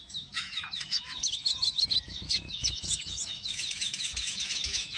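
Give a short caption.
Male olive-backed sunbird calling in rapid high chirps and a fast trill of repeated notes, fluttering about its cage, agitated.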